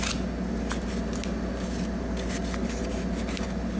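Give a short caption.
Baseball trading cards being handled.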